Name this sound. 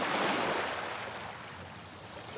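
ocean waves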